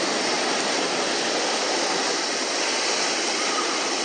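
Steady wash of surf mixed with the murmur of a large crowd, with no single event standing out.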